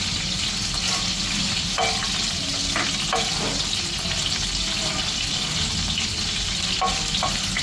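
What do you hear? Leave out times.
Oil sizzling steadily under frying seekh kebabs and chopped onions.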